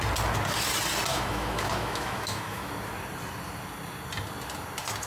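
Scattered light clicks and clinks of stainless-steel kitchen tongs against a metal colander and a plate as fried fish is served, with a short rustle about a second in.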